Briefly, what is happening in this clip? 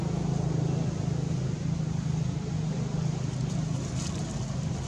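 A steady low mechanical hum, like an engine running, over outdoor background noise.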